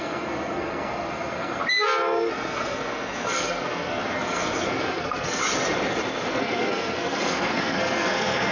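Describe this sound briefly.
Freight train hauled by two 81 class diesel-electric locomotives, with EMD 16-cylinder two-stroke engines, approaching and growing louder.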